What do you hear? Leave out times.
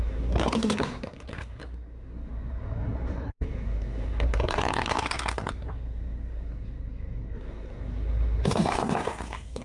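Car tyre rolling over and crushing plastic toys on paving stones, a series of loud cracks and crunches as the plastic shatters.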